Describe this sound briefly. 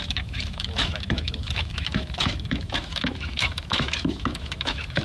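Several archers shooting traditional bows in quick succession.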